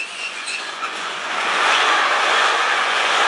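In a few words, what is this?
freight train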